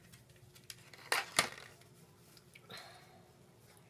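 Handling noise from small paper cards and a small clip worked by hand close to the microphone: a few sharp clicks and taps, the two loudest close together about one and a half seconds in.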